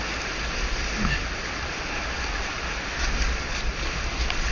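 Rushing whitewater of a class 2 river rapid heard from inside a kayak, a steady noise with a strong low rumble underneath. A brief sharp click sounds near the end.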